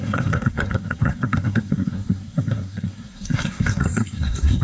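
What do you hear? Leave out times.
Fishing reel cranked in runs during a lure retrieve, a fast irregular clicking with short pauses.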